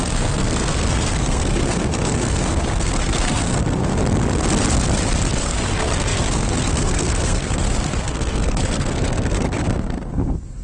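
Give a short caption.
Wind buffeting the microphone on a moving BMW R1200GS Adventure motorcycle, with its flat-twin engine running underneath.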